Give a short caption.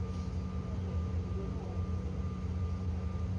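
Steady cabin noise inside a Bombardier CRJ900 regional jet on the ground before takeoff: a constant low rumble with a steady high whine running over it.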